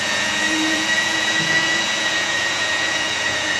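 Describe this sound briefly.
Electric glass polisher running steadily, a high motor whine whose pitch wavers slightly as it works the glass.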